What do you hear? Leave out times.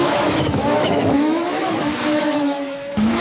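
Audi quattro Group B rally car's turbocharged five-cylinder engine revving hard at speed on a gravel stage, its note climbing and dropping back several times through gear changes over a noisy hiss.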